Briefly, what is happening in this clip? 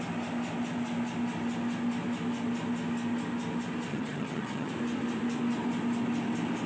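Bakso meatball-forming machine running steadily on its 650-watt electric motor: a constant hum with a busy mechanical rattle.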